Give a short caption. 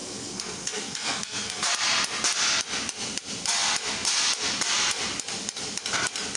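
Rapid, steady hammer blows on red-hot sheet steel over a stake anvil, raising an armour gauntlet's hourglass cuff and driving the metal towards the wrist.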